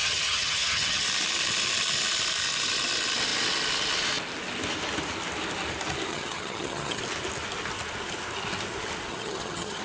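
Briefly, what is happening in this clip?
Model train running on the track, a steady mechanical running noise.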